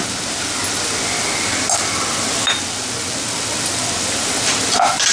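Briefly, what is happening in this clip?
Wooden spatula stirring coriander seeds and whole spices roasting in a non-stick wok: scattered scrapes and rattles of seeds against the pan.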